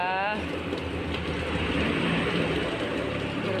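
Water running steadily from an outdoor wall tap and splashing into a plastic crate of toys being washed.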